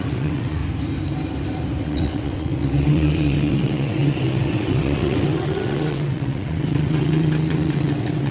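A steady low engine rumble that swells slightly and eases off again over several seconds.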